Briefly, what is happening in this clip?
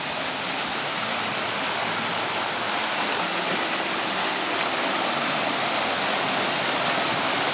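Stream water running over rocks in small cascades, a steady rushing that grows gradually louder.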